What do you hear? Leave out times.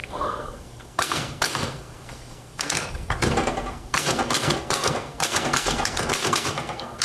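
1938 Royal DeLuxe manual portable typewriter being typed on: quick runs of sharp keystroke clacks with short pauses between words, and carriage returns between the lines.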